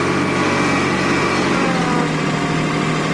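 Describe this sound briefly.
TYM T264 compact tractor's diesel engine running steadily as it pushes a brush grapple along the ground.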